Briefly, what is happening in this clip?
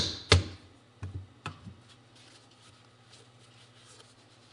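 Mallet striking a socket extension used as a seal driver, seating the clutch push rod oil seal into a Yamaha YL1 aluminium crankcase.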